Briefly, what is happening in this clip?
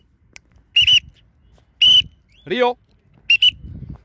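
Cockatiel contact calls.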